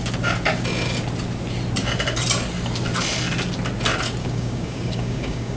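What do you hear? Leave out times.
A lull in a wind band's playing: scattered small clicks, clinks and rustles as players handle their instruments and stands, over a steady low hum.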